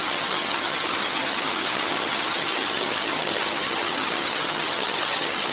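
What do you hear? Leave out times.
Steady rush of a 20-metre waterfall on a small river, an even hiss of falling water heavy in the highs and light in the lows, unchanging throughout.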